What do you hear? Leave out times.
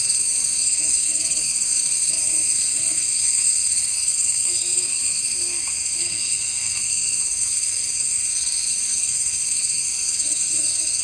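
Frogs croaking in short runs of three or four low notes, a few times, over a steady high-pitched chorus of crickets.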